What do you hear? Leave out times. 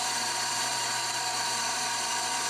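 Lisle 91000 drill grinder running, its wheel grinding the lip of a steel drill bit.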